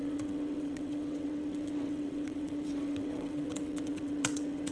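Computer keyboard keystrokes: scattered single clicks, coming faster in the second half, over a steady low hum.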